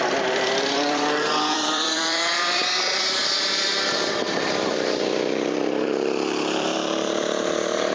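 Go-kart engines running hard as karts pass on the track, the engine note climbing and falling as they pass.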